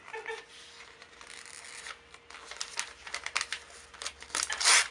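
Glossy magazine pages being handled and torn out: a run of short papery crackles and rips that comes thicker and louder in the last two seconds, the biggest rip near the end.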